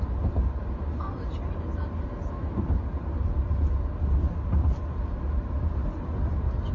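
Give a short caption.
Steady low road and engine rumble inside a moving Honda sedan's cabin at highway speed, with a few scattered small clicks and knocks.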